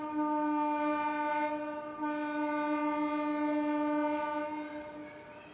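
Horn of an approaching Bandel–Katwa local train: one long, steady blast with a brief break partway through, fading out near the end.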